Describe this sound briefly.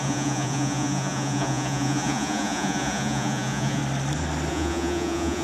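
Bobcat E26 mini excavator's 24.8 hp Kubota diesel running steadily under hydraulic work, with scattered sharp metallic clanks from the bucket and linkage.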